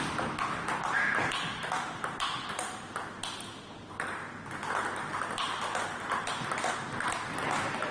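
Table tennis ball being hit back and forth in a rally, a steady run of sharp clicks a few times a second as it strikes the bats and bounces on the table.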